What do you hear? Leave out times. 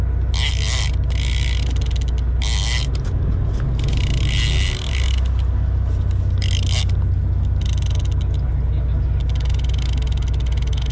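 A heavy big-game conventional reel being cranked hard during a shark fight, its gears and handle working against the load.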